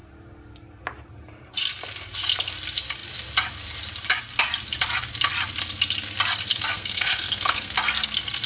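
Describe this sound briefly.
Garlic and onion frying in hot oil in a stainless steel pan.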